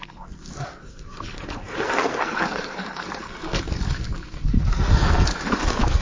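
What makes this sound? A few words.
paddling water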